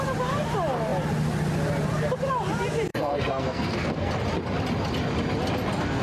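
For about three seconds, people's voices chatter over a steady low hum. After an abrupt change, a continuous rumbling follows: the Flying Turns bobsled coaster's cars rolling along their wooden trough.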